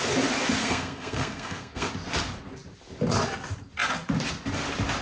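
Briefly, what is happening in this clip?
Cardboard box and packaging of a PC case being handled.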